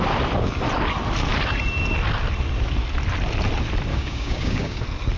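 Wind buffeting the microphone over the steady rumble and rattle of a mountain bike riding down a dirt trail.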